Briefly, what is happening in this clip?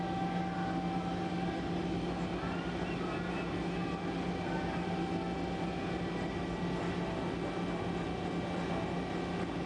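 Nisshinbo HTP-1000 CNC turret punch press running a dry cycle with no tooling installed.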